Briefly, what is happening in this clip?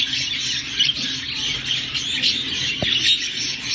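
Crested budgerigar warbling: a continuous, fast chatter of chirps, clicks and squeaks without a break.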